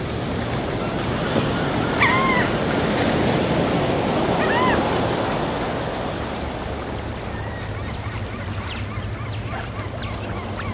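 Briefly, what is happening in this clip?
Seaside ambience: sea waves washing steadily, with three short bird calls spread through it.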